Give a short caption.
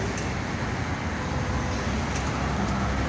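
A low-floor articulated tram runs past close by on street rails.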